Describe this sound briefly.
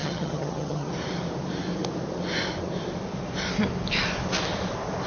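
A woman's heavy, effortful breathing.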